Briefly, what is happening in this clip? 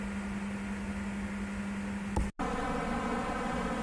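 Steady background hum and hiss with one constant low tone.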